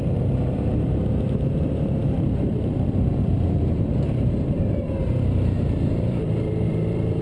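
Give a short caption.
Harley-Davidson V-twin motorcycle engine running under load while riding uphill. Its pitch rises and falls several times as the rider accelerates, shifts and eases off through the bends.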